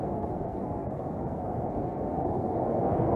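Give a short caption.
Wind rushing over the camera's microphone in paragliding flight: a steady, loud noise of air.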